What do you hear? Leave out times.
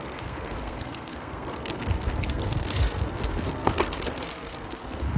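Water dripping and splashing onto a muddy quartz crystal held in a wet hand as it is rinsed clean: a run of small, irregular ticks.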